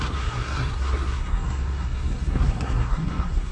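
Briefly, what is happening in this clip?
Wind buffeting the microphone, with a steady rumble and scattered crackling from an electric unicycle's tyre rolling over a dirt trail.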